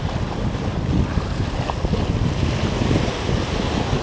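Sea waves washing and breaking over shoreline rocks, with wind buffeting the microphone in a steady low rumble; the hiss of a breaking wave swells near the end.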